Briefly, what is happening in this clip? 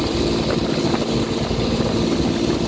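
Small open motorboat's engine running steadily at cruising speed, a constant hum over the rush of water along the hull.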